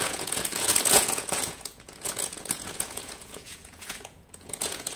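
Plastic packaging crinkling and rustling as it is handled, busiest in the first two seconds, then thinning to scattered crackles.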